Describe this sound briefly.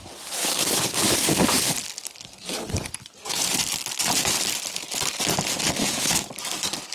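Plastic bubble wrap crinkling and rustling with many sharp crackles as it is handled and unwrapped from a package.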